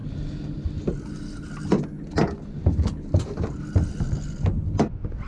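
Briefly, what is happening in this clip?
A landed snapper brought aboard a small boat.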